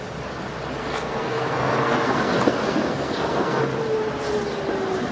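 Electric tram arriving and passing close by, getting louder over the first couple of seconds, with a whine that slides slowly down in pitch and clicking from the wheels on the rails.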